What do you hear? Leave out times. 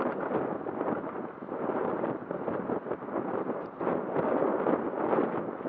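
Wind buffeting the microphone of a camera riding on a moving bicycle, over a steady rumble of tyres on tarmac, with frequent irregular knocks and rattles from the ride.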